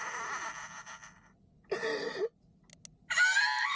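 A man's exaggerated fake crying: a wavering wail trails off, then comes a short sob about two seconds in and another loud wailing outburst near the end.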